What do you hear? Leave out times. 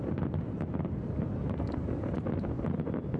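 Aerial fireworks display: a dense, unbroken run of bangs and crackling as many shells burst in quick succession.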